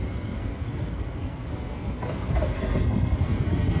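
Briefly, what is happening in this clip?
Yellow railway track maintenance vehicle approaching and passing close by.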